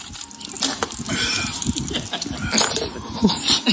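Two men shotgunning cans of beer: the cans punched open and downed in quick gulps and splashes, with sharp clicks and knocks of the cans about a second in and again near three seconds.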